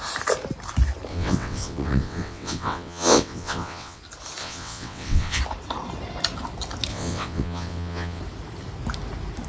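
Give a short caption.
A person chewing and biting into cooked mutton goat head, with irregular crunches and clicks as the meat and gristle are eaten.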